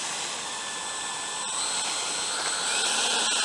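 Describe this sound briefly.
Electric ducted fans of a Freewing F-4 RC jet whining as it taxis on the runway.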